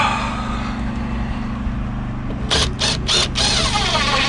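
An engine running steadily with an even low hum. About three seconds in come a few short, sharp noisy bursts, then a brief hiss.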